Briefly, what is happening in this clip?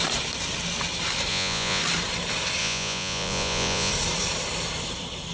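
Matches burning inside a glass bottle, fire and smoke jetting from its neck.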